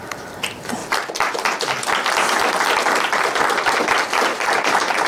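Audience applauding: scattered claps about half a second in that build quickly into steady clapping from many hands.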